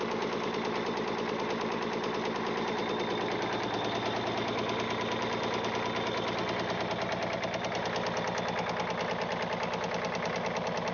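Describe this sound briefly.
Caterpillar 977L track loader's 10.5-litre diesel running with its muffler off, a loud, fast, even run of exhaust pulses. The number 6 injector line is cracked open and the running does not change, the sign that cylinder 6 is already dead.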